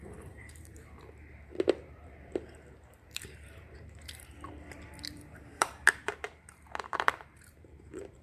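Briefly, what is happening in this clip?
A person chewing pieces of slate pencil close to the microphone: irregular sharp crunches as the slate breaks between the teeth, with quieter grinding between them.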